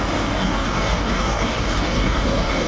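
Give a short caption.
Mercury 25 Sea Pro two-stroke outboard engine running steadily, its lower unit in a water-filled test drum with the propeller churning the water; the engine starts and runs, its carburetor freshly cleaned.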